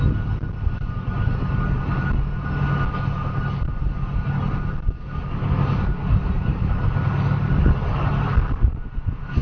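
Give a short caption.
Canadian National freight train on the move: a steady low rumble of diesel engines and rolling cars, with a steady high whine and irregular clanks.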